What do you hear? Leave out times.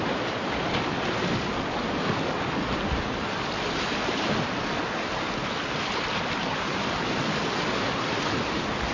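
Steady rushing of whitewater river rapids.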